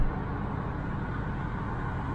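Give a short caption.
Steady road and tyre noise with engine hum inside a moving car's cabin, broken by half a dozen brief low thumps.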